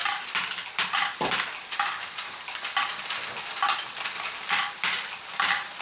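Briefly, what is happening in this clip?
LEGO Great Ball Contraption pump mechanisms running, plastic balls clicking and clattering as they are pushed through, a rapid, uneven stream of sharp clicks.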